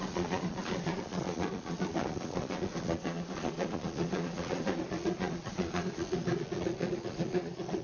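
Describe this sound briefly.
A passenger coach on a steam-hauled train rolling along the track, heard from inside the car: a loud, steady running noise of wheels and car.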